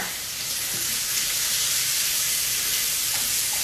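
Vegan burger patties and onions sizzling in a frying pan, a steady, even hiss.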